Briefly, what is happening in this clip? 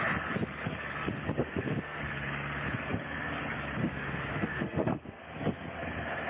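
Land Rover Defender's engine running under load as it crawls up a steep, rutted off-road slope, with knocks and buffeting over a steady rumble.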